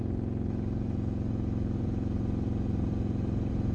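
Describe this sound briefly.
BMW S1000R's inline-four engine accelerating through the gears over a steady rush of wind.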